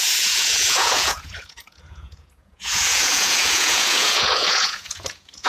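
Two long breaths blown through a drinking straw into a foil letter balloon's valve, each a steady rushing hiss, with a pause of about a second and a half between them as the balloon re-inflates.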